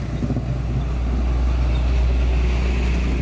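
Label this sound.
truck engine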